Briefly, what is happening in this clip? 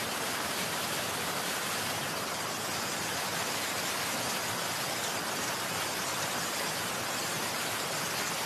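Steady hiss of heavy rain, with no thunder or other events.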